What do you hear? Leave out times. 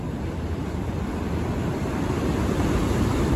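Big closing-out surf breaking and washing ashore.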